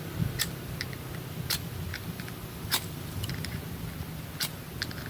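Burning wood crackling in a log stove under a cooking pot: sharp, irregular snaps about once a second over a quiet background.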